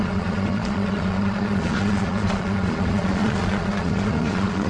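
Skip-loader lorry's engine running with a steady hum, with a few light metal clinks as the lifting chains are handled.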